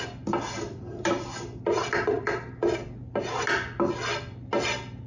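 Wooden spoon scraping sautéed onions out of a large pan into a slow cooker crock, in about a dozen short strokes, roughly two a second.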